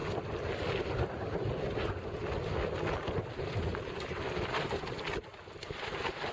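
Wind rushing over a bike-mounted microphone during a fast downhill run on a dirt trail, mixed with the rumble and rattle of the mountain bike over rough ground. The noise drops suddenly about five seconds in.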